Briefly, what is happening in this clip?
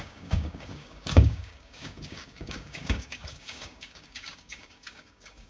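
A pig eating pumpkin: irregular chewing and crunching of the flesh, with a few louder knocks scattered through it.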